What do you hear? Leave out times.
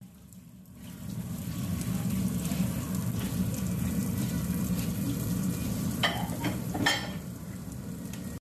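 Slices of ham sizzling in oil in a rectangular cast-iron pan.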